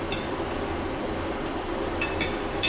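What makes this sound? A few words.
fork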